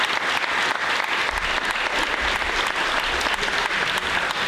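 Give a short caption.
Audience applauding steadily.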